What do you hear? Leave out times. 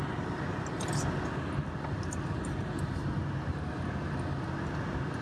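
Car driving slowly, heard from inside the cabin.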